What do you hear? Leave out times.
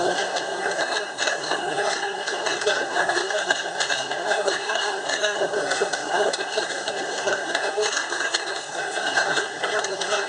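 Stainless-steel electric fruit juicer running steadily under load, its motor humming and its spinning grater shredding fruit pressed down the feed chute, with a continuous fine mechanical rattle.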